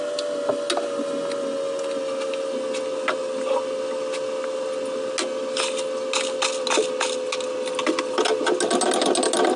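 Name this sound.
spoons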